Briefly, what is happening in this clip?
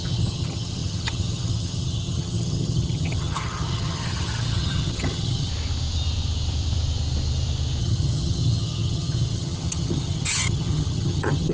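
Summer evening insect chorus of crickets, a steady high-pitched hiss, over a steady low hum.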